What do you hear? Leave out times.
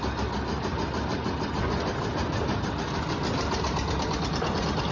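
Walk-behind power tiller's single-cylinder diesel engine running loudly with a fast, steady chugging.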